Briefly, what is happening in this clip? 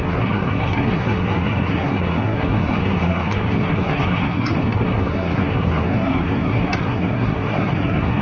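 Inside the passenger car of an N700-series Shinkansen running at speed: a steady rumble of running and air noise, with a few faint light ticks here and there.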